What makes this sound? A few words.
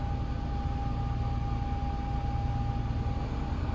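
truck engine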